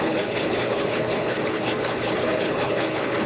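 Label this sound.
metal lathe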